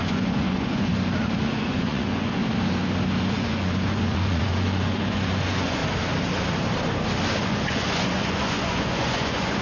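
Low, steady drone of a passing boat's engine over wind noise on the microphone and the wash of water. The deeper part of the drone fades about halfway through.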